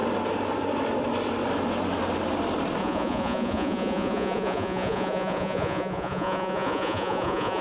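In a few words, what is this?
aircraft engine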